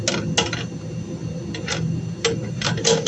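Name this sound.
screwdriver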